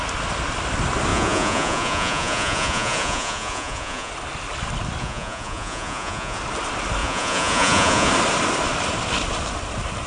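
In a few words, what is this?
ocean waves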